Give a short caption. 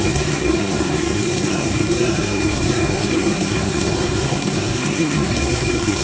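Electric sausage stuffer running with a steady hum as it pushes meat through the stuffing tube into the casing.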